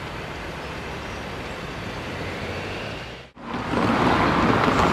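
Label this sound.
crossing bell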